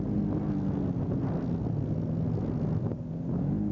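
Polaris RZR 900 side-by-side's twin-cylinder engine running under way on a dirt track. Its pitch sags through the middle, then climbs again as it revs up near the end.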